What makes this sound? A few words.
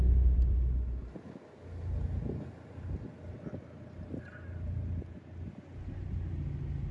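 car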